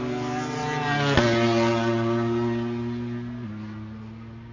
Silverstone Circuit, Towcester, UK - british motorcycle grand prix 2021 ... moto grand prix ...
moto grand prix free practice three ... copse corner ... olympus ls 14 integral mics ...
England, United Kingdom, 28 August 2021, 09:50